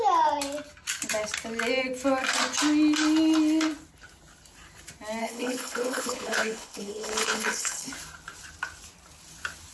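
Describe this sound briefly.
A young child talking and vocalising in short, high-pitched phrases, with scattered clicks and rustling as artificial Christmas tree parts are handled.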